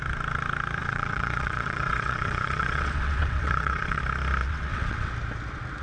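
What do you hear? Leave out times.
Go-kart engine running hard at racing speed, heard from on board with wind noise over the camera.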